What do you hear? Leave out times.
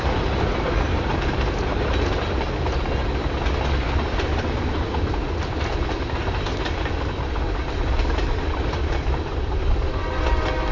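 Freight train cars rolling past at a distance: a steady low rumble with irregular sharp clicks of wheels over the rail joints.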